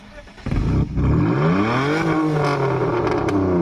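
BMW E46's exhaust through quad tailpipes as the engine is revved up and back down once, loudly, with a few sharp cracks from the exhaust.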